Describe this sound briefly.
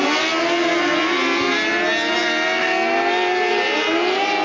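Several 600cc micro sprint cars racing together, their motorcycle-type engines revving high and rising and falling in pitch as they run through the turns and down the straights, the engines overlapping throughout.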